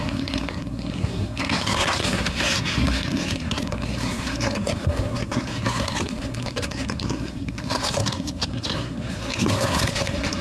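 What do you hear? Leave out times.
White origami paper folded into a flasher tessellation crinkling and crackling as hands squeeze, twist and flex the folds, in an irregular run of small crackles.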